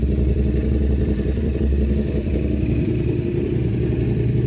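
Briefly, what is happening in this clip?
Yamaha MT-07's parallel-twin engine running at a steady idle through an Austin Racing aftermarket exhaust.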